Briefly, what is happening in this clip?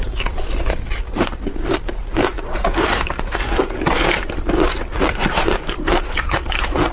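Soft shaved ice dusted with matcha powder being bitten and chewed: a dense, continuous run of crisp crunches and crackles, with the ice now and then scooped and shifted in a plastic tub.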